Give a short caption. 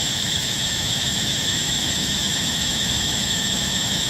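Steady high-pitched buzzing of insects in two even, unbroken tones.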